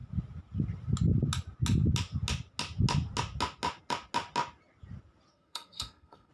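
Rapid metal-on-metal tapping as a nail is struck by hand: about a dozen sharp, ringing taps at roughly three a second, then a pause and three or four more taps near the end.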